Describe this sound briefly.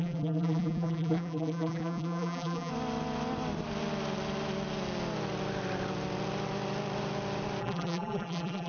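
Multirotor drone's electric motors and propellers heard through the onboard camera's microphone, with wind rush.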